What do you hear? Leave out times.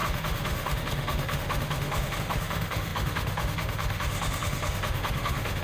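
Diesel engines idling steadily with a fast, even knocking beat: the three-wheeled công nông truck's diesel and the mini excavator's engine, which is loading sand into it.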